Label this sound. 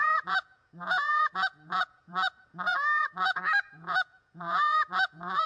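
goose call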